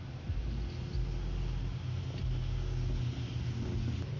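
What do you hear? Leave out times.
Road traffic passing: motorcycles and a car driving by, their engines making a steady low rumble.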